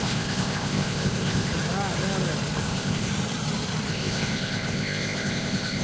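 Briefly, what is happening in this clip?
Electric plate grinder mill with iron grinding plates, driven by a 3-horsepower motor, running steadily while milling grain into meal.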